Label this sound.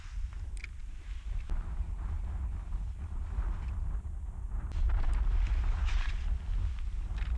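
wind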